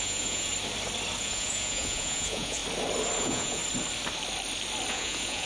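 Steady outdoor insect noise, a hissing chorus with a thin high continuous tone running through it.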